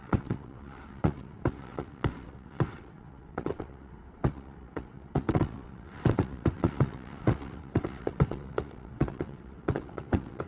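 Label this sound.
fireworks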